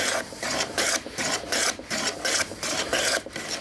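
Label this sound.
hand plane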